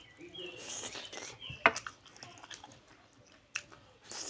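Eating sounds: a hand squishing curry-soaked rice and chicken, then wet chewing and mouth smacks, with scattered sharp clicks, the loudest about two seconds in.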